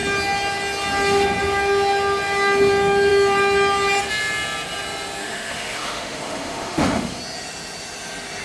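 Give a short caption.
High-speed spindle of a five-axis CNC trimming machine whining steadily as it cuts the edge of a vacuum-formed plastic shell, the tone swelling louder over several cutting passes.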